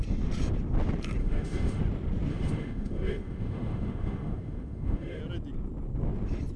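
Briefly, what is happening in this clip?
Wind buffeting an action camera's microphone: a loud, gusting low rumble that rises and falls.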